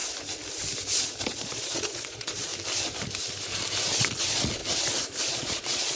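Nylon pop-up tent fabric rustling and crinkling as someone moves about inside the tent, in irregular bursts of crackle over a steady hiss.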